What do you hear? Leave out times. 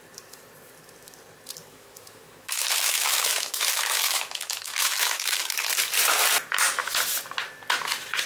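Hands handling small travel items close to the microphone.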